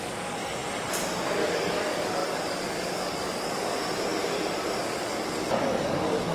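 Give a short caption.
Steady, dense rumbling noise with indistinct voices mixed in.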